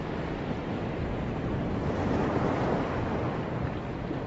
Jiayo, Koto island - sound of the waves
On the coast, sound of the waves
Zoom H2n MS +XY